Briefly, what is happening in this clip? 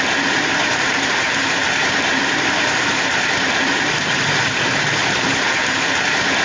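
Vegetables sizzling in hot oil in a large metal cooking pot: a steady loud hiss with fine crackles.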